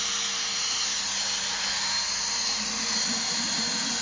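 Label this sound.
fog generator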